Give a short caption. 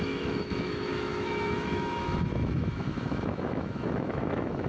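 Caterpillar wheel loader's diesel engine running as the machine drives, with a steady whine over the engine noise.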